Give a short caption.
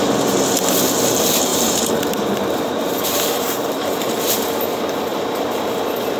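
City bus on the move, heard from inside: its engine runs with a steady hum while loose fittings rattle and click.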